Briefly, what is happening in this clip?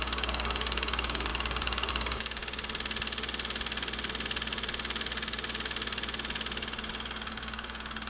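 Film projector running steadily: a constant mechanical hiss over a low hum.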